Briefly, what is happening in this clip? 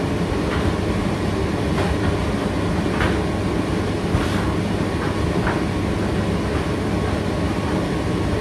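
Indesit IDC8T3 condenser tumble dryer running mid-cycle: a steady rumbling hum from the motor, fan and turning drum, with a few light knocks scattered through it.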